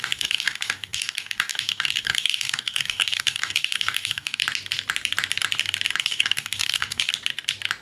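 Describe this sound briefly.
Geonworks F1-8X mechanical keyboard typed on fast: lubed Cherry MX Black linear switches with heavy springs, on an aluminium plate with no dampening, under GMK doubleshot ABS keycaps, giving a dense stream of key clacks.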